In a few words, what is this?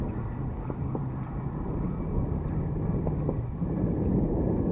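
wind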